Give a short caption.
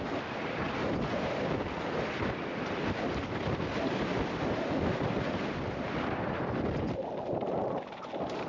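Wind rushing over a helmet-mounted microphone on a fast enduro mountain-bike descent, mixed with the rumble and rattle of the bike running over a dirt trail.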